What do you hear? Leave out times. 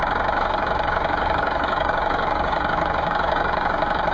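Caterpillar D9G bulldozer's diesel engine idling steadily.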